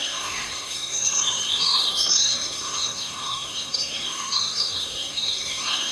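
Several birds chirping and whistling over one another, with quick rising and falling notes and a shorter lower note repeating about once a second. The chorus is busiest and loudest between about a half and two and a half seconds in, over a steady background hiss.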